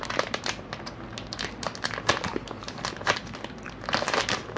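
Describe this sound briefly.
Thin plastic snack packaging crinkling and crackling irregularly as a hand rummages in a clear plastic bag of small snack packets and pulls them out.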